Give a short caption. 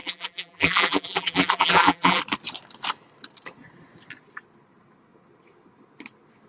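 A pack of 2013-14 Panini Elite basketball trading cards is handled and the cards are flipped through by hand, making crisp clicks and rustles.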